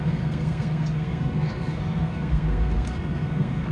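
Steady drone of an airliner's engines and cabin heard from inside the plane as it taxis, with a brief low rumble about two and a half seconds in.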